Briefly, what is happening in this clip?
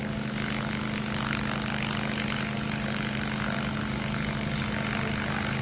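Multi-rotor crop-spraying drone's propellers humming steadily in flight, at an unchanging pitch.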